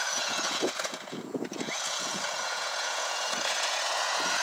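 RC drift car's motor and drivetrain whining with several wavering pitches, easing off briefly about a second in. A single knock comes just before the dip.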